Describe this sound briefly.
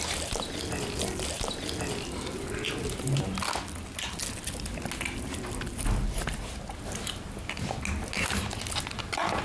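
People eating cooked sheep's head by hand: chewing and biting.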